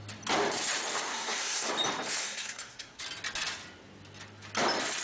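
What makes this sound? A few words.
weaving machine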